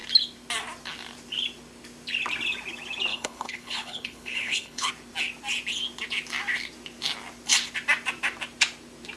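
Young male budgerigar babbling: a fast, uneven run of chirps, squawky notes and warbles, the chatter of a baby budgie learning to talk.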